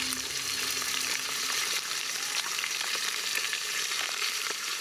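Soft-shelled turtle sizzling in a metal pot over a wood fire: a steady hiss with many small crackles throughout.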